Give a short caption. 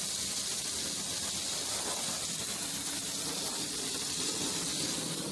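Steady hiss of a water spray jet striking a car's body panels as the car is rinsed down.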